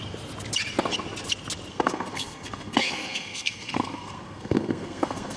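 Tennis rally on a hard court: sharp hits of racket strings on the ball about once a second, with the players' footsteps on the court between shots.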